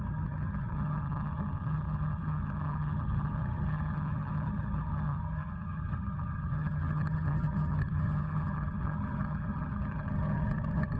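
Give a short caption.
Polaris snowmobile engine running loud and steady under the rider at travelling speed, its pitch rising and falling as the throttle eases and opens.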